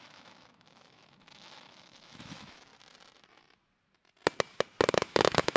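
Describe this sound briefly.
Large professional fireworks display: aerial shells and comets bursting with sharp bangs.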